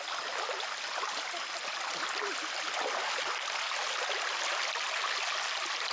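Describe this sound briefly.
Shallow forest stream flowing and trickling, with many small splashes.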